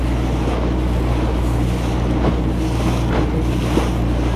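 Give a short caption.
A small boat's motor running steadily, with water rushing and splashing along the hull and wind buffeting the microphone. A few brief light knocks come through now and then.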